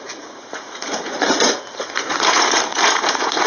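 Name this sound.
plastic bag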